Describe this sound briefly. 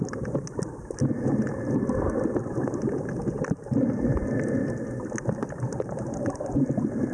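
Muffled rumbling churn of sea water moving around the camera during snorkeling in a swell, scattered with small clicks and crackles.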